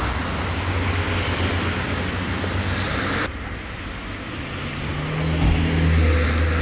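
Motor-vehicle engine noise on a street: a low engine rumble that swells louder about two-thirds of the way in, then eases off.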